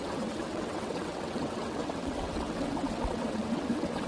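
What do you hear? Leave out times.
Shallow rocky stream flowing steadily over stones and a small cascade, an even, unbroken rush of water.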